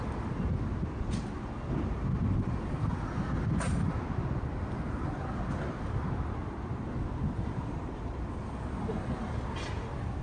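Street traffic: a steady low rumble of cars passing, with one brief sharp sound about four seconds in.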